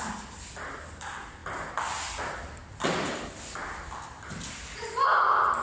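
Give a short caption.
Table tennis rally: the ball clicks back and forth between paddles and the table in a quick, irregular run of sharp pings, ringing in a large, echoing hall.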